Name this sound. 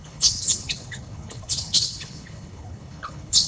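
animal calls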